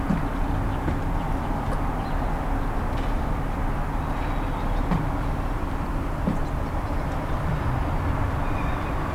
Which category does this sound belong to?
Soundscapes > Urban